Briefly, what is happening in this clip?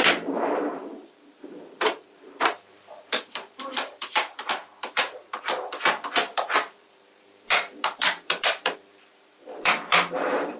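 Small neodymium magnetic balls clicking as they snap together and onto one another: scattered sharp single clicks and quick rattling runs.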